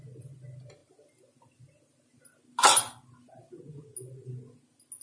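A cut piece of snake gourd dropped into a plastic bowl: one sharp knock about three seconds in, among faint handling sounds.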